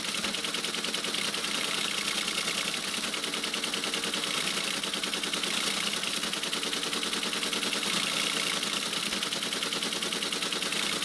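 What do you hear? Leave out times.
Teletype Model 33 ASR printing without pause: the steady, rapid mechanical clatter of its typing unit striking characters onto the paper, with the carriage stepping along and returning between lines.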